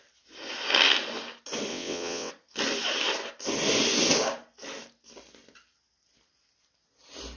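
A person with a head cold sneezing and blowing a congested nose, wet and snotty. There are four loud, rushing blasts each about a second long, the first and loudest about half a second in, then two shorter ones and a last one near the end.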